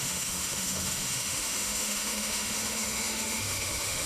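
Modified pulling tractor's engine running loud and steady.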